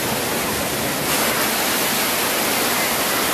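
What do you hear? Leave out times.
Overflow from a full lake rushing steadily over a stone spillway and down rock slabs: a constant, even rush of white water.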